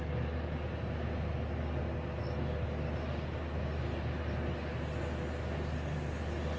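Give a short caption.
Freight train of covered goods wagons rolling past with a steady rumble.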